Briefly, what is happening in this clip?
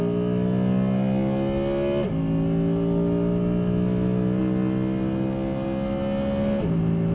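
Audi R8 V10 Performance Spyder's naturally aspirated 5.2-litre V10 at full throttle, heard from inside the cabin, its pitch climbing through the gears.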